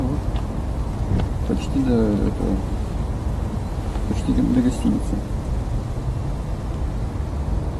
Praha, jewish cemetery
at the grave of Franz Kafka, russian scientists discuss about where they are and where to go.